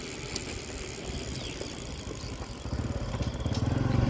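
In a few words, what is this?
vehicle engine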